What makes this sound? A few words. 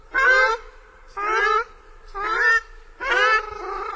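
shelduck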